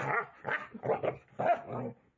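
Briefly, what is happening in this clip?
Dog play-growling with some barks while wrestling with a hand under a blanket.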